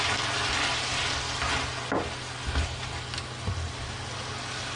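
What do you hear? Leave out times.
Fish fillet pieces, peppers and onion in sweet and sour sauce sizzling in a non-stick wok while being stirred with a spatula, over a low steady hum.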